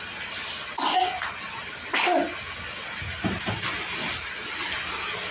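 A person coughing twice, about a second apart, while a large cardboard TV box is shifted about with a few soft knocks.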